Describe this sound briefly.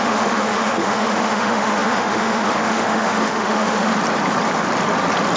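Stream water running over rocks, with the faint whine of a 1/10-scale RC crawler's 55-turn electric motor and gears as it drives through the water.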